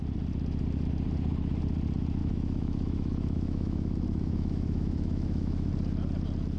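Harley-Davidson motorcycle's V-twin engine running at a steady cruise, a constant low drone on the road.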